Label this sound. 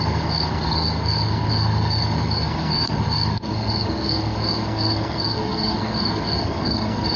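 cricket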